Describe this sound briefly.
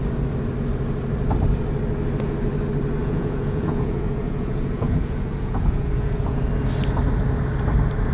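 A car's road noise heard from inside the cabin while driving: a steady low rumble of tyres and engine, with a steady hum over it.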